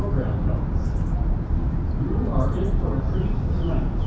Soundwalk from Lurie Garden to Randolph Street. Includes sounds of birds and pedestrians in the garden, street traffic, and Grant Park Orchestra concert at Pritzker Pavilion.